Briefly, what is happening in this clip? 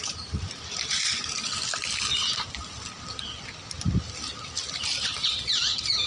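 Soft crunches, clicks and rustles close to the microphone from macaques moving and handling things around it, scattered unevenly, with a few louder bursts of rustling. A faint steady tone sits underneath.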